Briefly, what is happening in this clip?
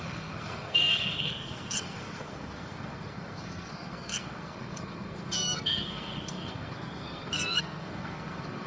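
Wild birds calling.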